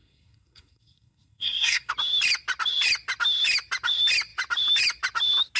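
Grey francolin calling its loud, repeated 'tee-tar' phrase about seven times in quick succession, starting about one and a half seconds in; each phrase is a held high note followed by a falling note.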